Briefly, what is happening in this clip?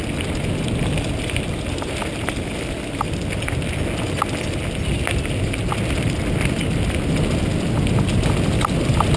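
Riding noise from a mountain bike on a gravel road, picked up by an action camera: a loud, steady rumble of wind on the microphone mixed with tyres rolling over gravel and the bike rattling. A few sharp clicks stand out.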